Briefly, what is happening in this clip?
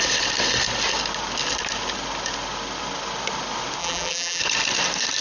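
Eastern Hercules beetles' clawed feet scratching and scrabbling as they walk, a crackly scratching in two spells.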